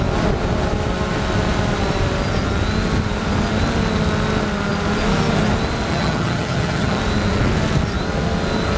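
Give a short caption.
Storm X3 drone's electric motors and propellers whining up close, from a camera mounted on the drone, the pitch rising and falling continually as the motor speeds change in flight.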